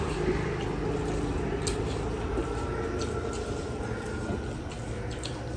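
Eating by hand: fingers squishing and mixing rice and meat curry on metal plates, with scattered soft clicks, over a steady low hum.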